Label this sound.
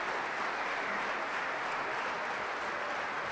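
applause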